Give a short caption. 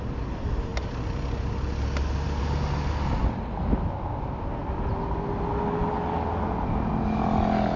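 Marti electric scooter riding along a road: a thin steady motor whine that slowly rises in pitch over a low rumble.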